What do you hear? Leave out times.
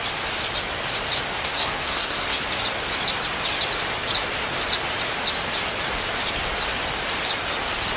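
Baya weavers chattering.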